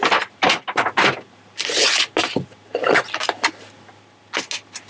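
Paper shopping bag and stiff cardboard gift box being handled: a string of short knocks and scrapes, with a longer paper rustle about one and a half seconds in.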